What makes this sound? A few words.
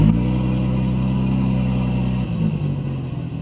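boat engine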